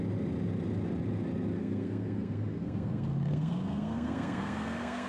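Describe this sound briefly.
Lifted Suzuki Samurai's engine running under load in deep mud, its note holding, dipping and climbing again as the tires churn.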